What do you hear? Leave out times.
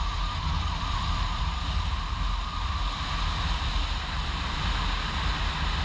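A 2017 Chevy Bolt EV at speed on an autocross run: heavy wind and road noise on the car-mounted camera.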